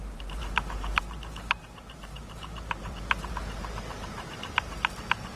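A series of short, sharp clicks, spaced irregularly and then in a quicker run of about four a second near the end, with fainter quick ticks between them over a low steady hum.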